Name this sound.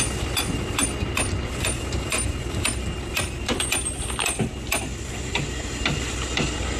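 hammer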